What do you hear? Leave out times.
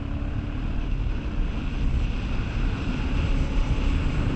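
Honda 420 ATV's single-cylinder four-stroke engine running steadily under way, with wind buffeting the microphone.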